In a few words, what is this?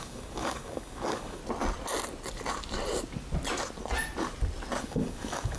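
chewing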